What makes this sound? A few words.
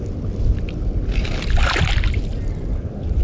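water splashing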